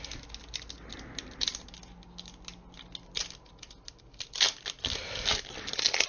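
A trading-card booster pack's wrapper crinkling and being torn open, with cards rustling as they are handled. It comes as a run of small crackles, busier about four seconds in and again near the end.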